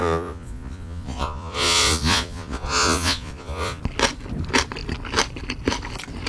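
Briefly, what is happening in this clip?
Close-miked eating sounds.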